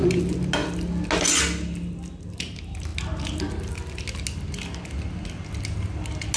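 A utensil stirring and scraping thick tomato-and-onion sauce around a frying pan, with a soft sizzle under it. The loudest scrape comes about a second in, and another comes near the end.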